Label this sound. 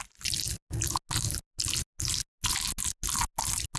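piping bag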